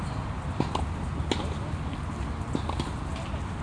Sound from tennis court - binaural recordind
Łódź, Poland, 1 August 2017